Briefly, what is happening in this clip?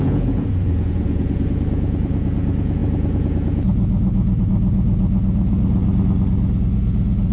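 Pickup truck engine starting up and running through a newly fitted budget aftermarket cat-back exhaust with new catalytic-converter mid-pipes, the exhaust note heard close to the tailpipe.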